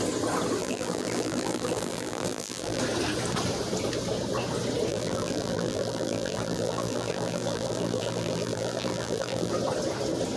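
Steady bubbling and trickling of aquarium filtration, air-driven filters running in the fish tanks, over a low steady hum. Two brief clicks about two and a half and three and a half seconds in.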